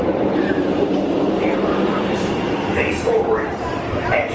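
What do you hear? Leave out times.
Steel roller coaster train running along its track with a steady rumble, riders' voices over it.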